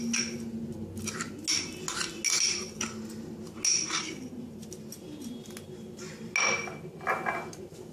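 Metal spoon scraping and tapping against a small glass bowl: a string of short clinks with a bright ringing tone, as thick spice paste is scraped out of it. A louder clink comes about three and a half seconds in and again past the middle.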